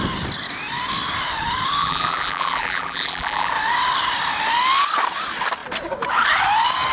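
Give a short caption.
Small electric RC buggy's motor whining as the throttle is pulsed.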